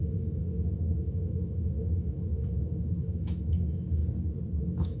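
Steady low background hum in a small room, with a few short light clicks in the second half.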